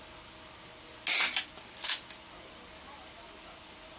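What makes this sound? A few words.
airsoft revolver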